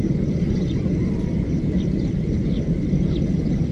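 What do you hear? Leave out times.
Outdoor field ambience: a steady low rumble.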